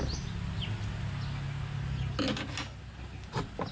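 A sharp snip as the tie on a hard plastic tool case's handle is cut, then several short clicks and knocks as the plastic case is handled and tipped, over a low rumble in the first half.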